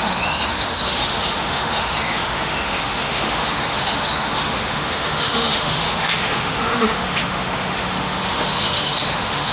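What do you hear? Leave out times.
Outdoor ambience.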